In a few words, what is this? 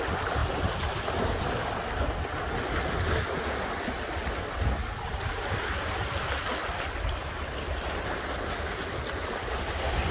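sea waves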